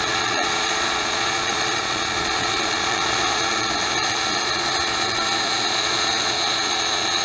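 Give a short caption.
Robotic Synchro-feed MIG welding arc running on aluminium wire, depositing a bead layer by layer in wire-arc additive manufacturing: a steady, even buzz.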